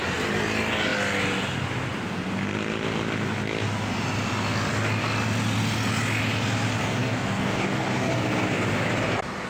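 Motor engines running: a steady noisy background with a low drone, and two engine notes that glide up and down in pitch about a half and three seconds in.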